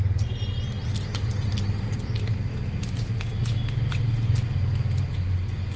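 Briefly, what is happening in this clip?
Small plastic clicks and ticks of a toy capsule and a slime tub being handled and the glitter slime pressed through the tub, over a steady low hum, with a few brief high chirps now and then.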